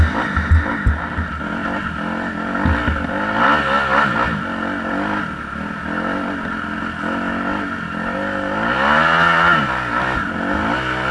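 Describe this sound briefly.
Kawasaki KX250F's single-cylinder four-stroke engine breathing through an FMF Megabomb exhaust, revving up and down as the dirt bike is ridden hard.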